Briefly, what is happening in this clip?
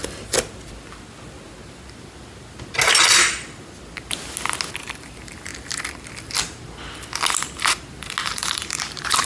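Slime being stretched, torn and pressed by hand: irregular sticky crackling, popping and tearing.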